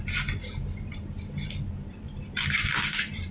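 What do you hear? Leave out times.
A kitchen knife cutting through crisp lettuce on a plastic cutting board: a run of irregular crunchy cuts.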